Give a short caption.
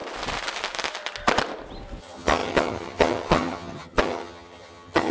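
Aerial fireworks bursting: a run of sharp bangs.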